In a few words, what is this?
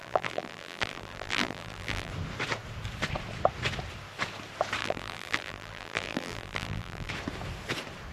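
footsteps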